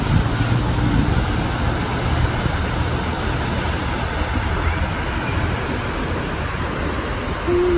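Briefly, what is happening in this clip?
Waves breaking on a sandy beach: a steady rushing surf noise with a rumbling low end.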